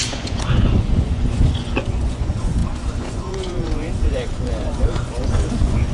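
Wind rumbling on the microphone, with the tail of a rocket motor's burn cutting off right at the start. Faint distant voices come in around the middle, and there is a single sharp click about two seconds in.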